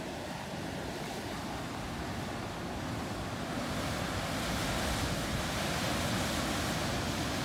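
Sea surf breaking and washing against rocks at the foot of a cliff, a steady rush that grows louder over the second half, with some wind on the microphone.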